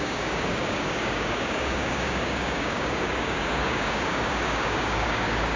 Scarborough, UK - Autumn, South Bay, Scarborough, UK
Binaural field recording part of a set which seeks to revel seasonal morphology of multiple locations within Scarborough.
13 October 2012, 06:40